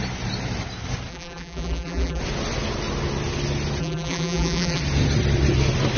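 Road traffic passing on a wet city street: vehicle engines and tyres, with an engine hum that grows louder in the second half.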